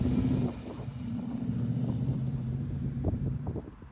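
First-generation (1956–57) Chevrolet Corvette's V8 engine pulling away, a steady low engine note that dips briefly about half a second in, picks up again and then falls away near the end.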